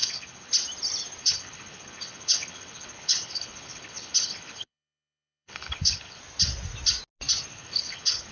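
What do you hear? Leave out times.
Female chestnut-capped blackbird calling over and over.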